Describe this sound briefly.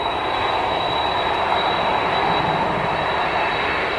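Boeing 747-400F freighter's four jet engines running at taxi power.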